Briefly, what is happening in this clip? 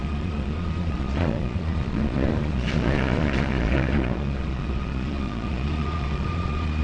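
John Deere 350D LC excavator's diesel engine working, a low drone with a steady whine above it that swells and eases as the boom moves.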